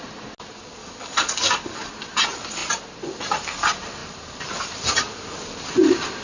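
Footsteps scuffing and scraping on a gritty floor, with a run of sharp clicks in the middle, then a dull thud near the end.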